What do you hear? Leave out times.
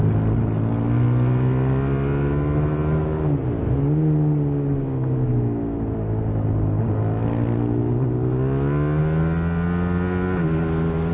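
Onboard sound of the FR450GP's single-cylinder racing engine at race pace, climbing in pitch through the gears with several sudden drops at the upshifts, and falling away a few times as it slows for corners.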